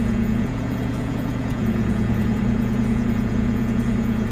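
Off-road vehicle engine idling steadily, a low even hum, heard from inside the cab.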